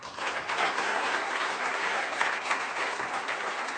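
Audience applauding, many hands clapping, building up quickly at the start and then holding steady.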